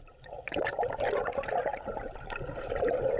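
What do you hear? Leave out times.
Muffled sloshing and gurgling of shallow water heard from underwater, with scattered knocks and clicks.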